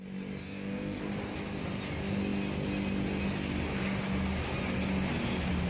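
An engine running steadily with a low hum, growing gradually louder, over street and site background noise.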